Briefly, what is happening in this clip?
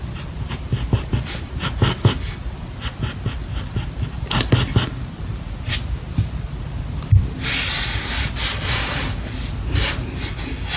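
Graphite pencil scratching on paper in many short strokes.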